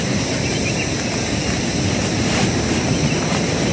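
Outdoor ambience: a steady high insect chorus with short, faint chirping calls every second or so, over a low rumbling noise.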